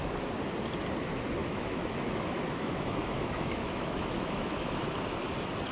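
Steady rushing of a river flowing past a rocky bank, an even water noise with no breaks.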